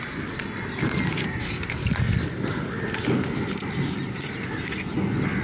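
A cast net's mesh rustling as it is handled and picked through by hand, with scattered small clicks and a louder bout of handling about two seconds in.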